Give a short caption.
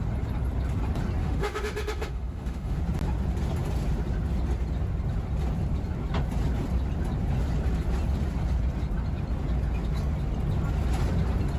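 Intercity bus running on the road, heard from inside the cab: a steady low engine and road rumble.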